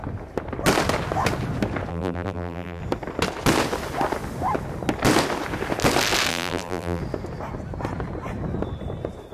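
Many fireworks going off at once: a near-continuous crackle and rattle of bangs, with heavier bangs every second or two.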